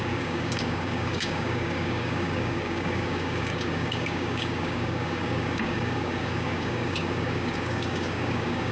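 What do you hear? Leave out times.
Soup being ladled from a stainless steel Instant Pot inner pot into a glass bowl with a large spoon, making scattered faint clinks and scrapes. A steady low hum runs underneath.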